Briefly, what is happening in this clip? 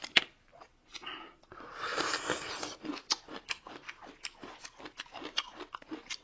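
Close-up chewing and crunching of food, with many short wet clicks.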